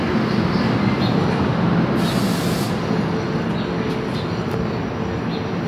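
NJ Transit bi-level commuter coaches rolling slowly past along the platform as the train brakes for a station stop, with a steady rumble. A short burst of hiss, typical of an air release, comes about two seconds in.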